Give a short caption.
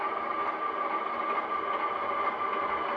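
HO scale model diesel locomotive's sound decoder playing a steady prime-mover run through its small speaker.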